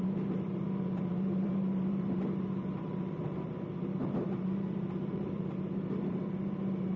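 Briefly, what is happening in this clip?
Diesel railcar running under power, its engine drone steady with occasional clicks from the wheels on the rails.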